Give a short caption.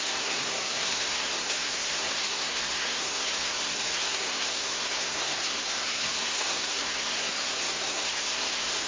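Steady rush of water pouring down a garden waterfall, an even hiss that does not change.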